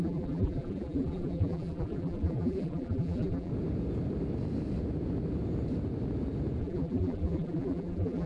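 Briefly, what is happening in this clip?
Steady low roar inside the cabin of an Airbus A319 climbing after takeoff: jet engine and airflow noise heard from a window seat.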